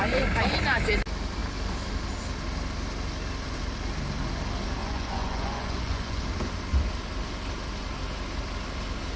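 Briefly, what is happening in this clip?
Vehicle engine idling steadily.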